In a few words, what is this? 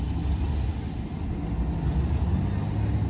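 diesel locomotive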